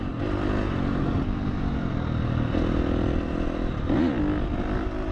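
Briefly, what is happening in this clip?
Dirt bike engine running under way, its pitch rising and falling repeatedly with the throttle.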